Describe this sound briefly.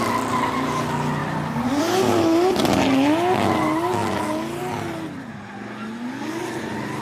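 Cars drifting in donuts: engines revving up and down over and over as the throttle is worked, over the steady squeal and hiss of rear tires spinning against the pavement.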